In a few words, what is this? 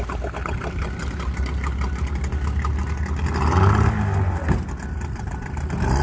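boat engine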